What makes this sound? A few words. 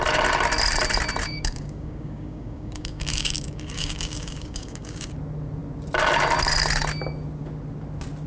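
jelly beans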